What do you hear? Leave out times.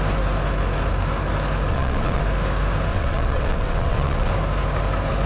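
Heavy truck engine running steadily: a constant engine drone under a broad hiss.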